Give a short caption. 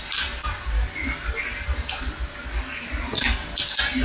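Scattered light clicks and taps, about nine in all, irregularly spaced, from a handheld eyeshadow compact and brush being handled.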